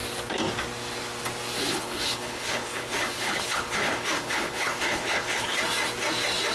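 Pliers on the spring clamp of a car's upper radiator hose, squeezing it and working it along the rubber hose: a sharp click about half a second in, then repeated soft rubbing and scraping strokes.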